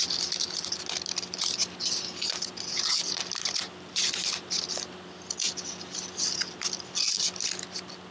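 Folded origami paper units rustling and crinkling as they are handled and slid into one another's pockets, with irregular short crisp clicks and scrapes of paper on paper.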